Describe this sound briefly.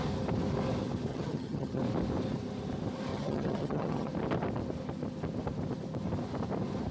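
Wind rushing past the open door of a moving train and buffeting the microphone, over the steady running noise of the carriage on the rails.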